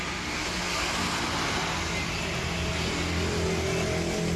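A motor vehicle's engine running and growing steadily louder, loudest near the end.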